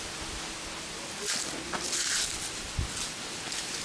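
Handling noise from a ceramic curling wand as it is taken out of the wig's hair: a sharp knock about one and a half seconds in, a short rustling hiss, then a soft thump.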